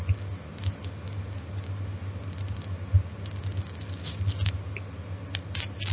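Small handling noises at a desk: scattered light clicks and rustles over a low steady hum, with a sharper knock about halfway through.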